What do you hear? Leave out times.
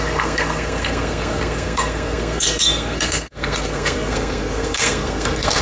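Kitchen handling sounds: scattered light clinks and knocks of bottles, utensils and a plastic meat tray.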